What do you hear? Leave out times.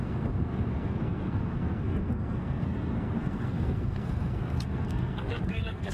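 Steady low road noise of tyres and engine inside a car cabin, driving at highway speed.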